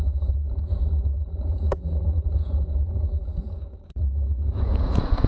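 Steady low rumble from a camera riding on a mountain bike climbing a paved road: tyre and road vibration with wind on the microphone. Two sharp clicks come partway through, and near the end the noise turns rougher and louder, with sharp knocks.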